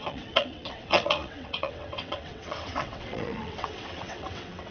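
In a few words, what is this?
pliers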